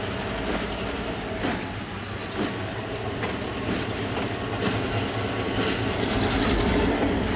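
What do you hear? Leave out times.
EMD 567 V16 diesel prime mover of a GP9RM road-switcher running, getting louder as the locomotive moves a covered hopper car along the track with wheels rolling on the rails.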